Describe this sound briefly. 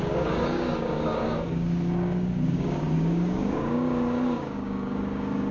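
Diesel pickup truck's engine heard from inside the cab while driving, repeatedly accelerating up in pitch and dropping back. A thin high whistle rises over several of the revs.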